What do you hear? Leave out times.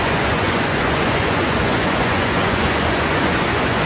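Steady, even rush of a waterfall plunging into its pool.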